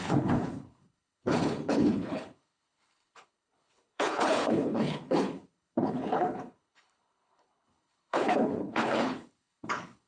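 Wooden knocks, bumps and scuffs from a person clambering in through a plywood sailboat's companionway hatch, knees and boots on the deck and hands on the hatch frame. They come in about seven separate spells, each a second or less, with short pauses between.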